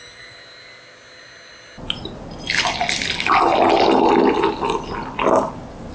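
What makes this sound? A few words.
pouring water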